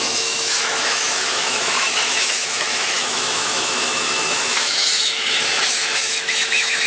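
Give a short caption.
Vacuum cleaner running steadily, sucking a clog of pine needles out through a Dyson Animal Ball 2's internal hose. Short rattly stretches come and go as debris is drawn through.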